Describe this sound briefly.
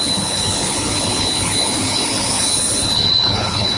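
Steady machinery noise of a running PVC profile extrusion line.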